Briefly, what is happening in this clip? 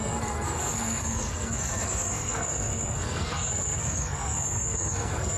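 Freight train of tank cars and covered hopper cars rolling slowly past on its brakes, a steady rumble of steel wheels on the rails.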